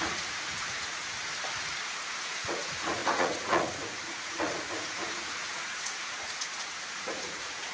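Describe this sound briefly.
Rain falling steadily.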